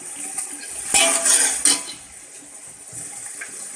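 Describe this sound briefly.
Chopped onions and bay leaves sizzling steadily in hot oil in a steel pot while a metal spoon stirs them.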